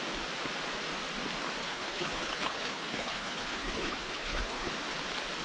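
Steady, even outdoor hiss with a few faint, scattered ticks.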